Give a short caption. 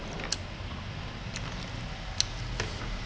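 Scattered light clicks and taps of eating by hand from a plate, as a glass bowl of peeled stink beans is tipped onto it, over a steady low background hum.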